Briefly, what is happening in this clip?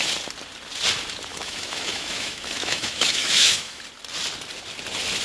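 Leafy branches and undergrowth rustling and crackling as a bundle of cut brush is handled and pushed through, in uneven swells.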